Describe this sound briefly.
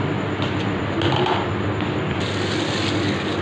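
Chicken pieces sizzling in a frying pan with sauces, a steady hiss, with a few sharp clicks of a utensil against the pan.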